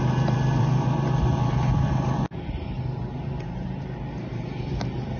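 A steady low hum that cuts off abruptly about two and a half seconds in, leaving quieter steady background noise with a faint click near the end.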